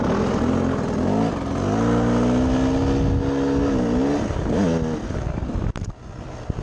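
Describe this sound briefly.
Dirt bike engine revving up and down as it is ridden off-road, its pitch rising and falling again and again through throttle and gear changes, over steady rough noise of the ride.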